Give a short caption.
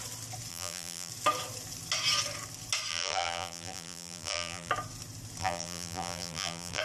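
Semolina batter poured into hot cooking oil in a pan, frying with irregular sharp crackles and pops over a faint sizzle.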